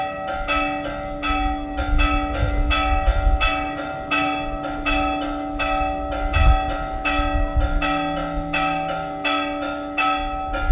São Félix, BA, Brasil - Sinos
Sinos da Igreja na Praça José Ramos...Gravado com Tascam DR-40.
Paulo Vitor